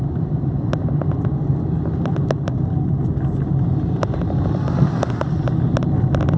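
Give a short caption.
Ride inside a moving road vehicle: a steady low engine and road rumble, with many short sharp rattles and clicks throughout.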